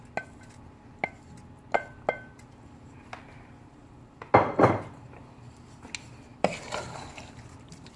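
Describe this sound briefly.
A wooden spoon pushes chopped cooked chicken off a plastic cutting board into a pot, knocking sharply against the board and pot several times.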